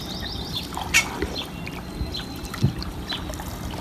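Water trickling and lapping around a small boat gliding along a canal, with scattered short high chirps and a single knock about three seconds in.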